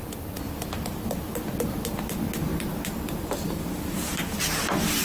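Spice shaker being tipped and tapped to sprinkle ground spice into a glass bowl: a string of light, irregular clicks, with a slightly louder knock near the end.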